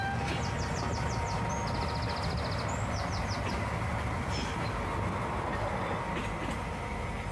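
A Class diesel locomotive engine running steadily with a low rumble. Bird chirps and trills sound above it in the first few seconds.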